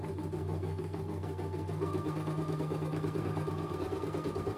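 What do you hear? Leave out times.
Computerized embroidery machine stitching a design: a rapid, even needle clatter under a motor whine that steps up and down between a few pitches. It runs smoothly, with no problems.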